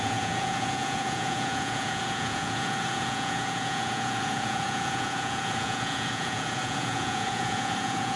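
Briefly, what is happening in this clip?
Yuan Tong CNC laser cutting machine running steadily while it cuts a sheet: a constant machine hum and hiss with a steady high whine.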